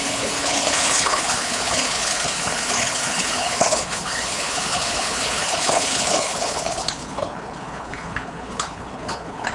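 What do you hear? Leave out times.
Electric hand mixer running, its whirring beaters scraping round a stainless steel bowl as they cream softened butter and sugar.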